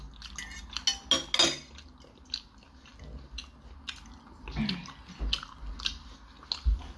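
Fork clinking and scraping against a plate of creamy pasta, with chewing and biting sounds in between. The loudest are two sharp clinks close together a little over half a second in.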